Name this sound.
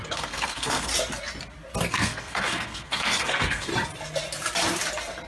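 footsteps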